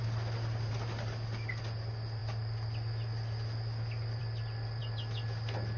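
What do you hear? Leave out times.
Young chickens, about six weeks old, peeping in many short falling chirps and flapping their wings, over a steady high insect drone. A loud steady low hum runs underneath.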